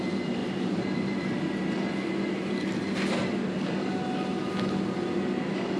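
Steady mechanical hum of indoor machinery, with a few faint steady tones, and one brief hiss of noise about three seconds in.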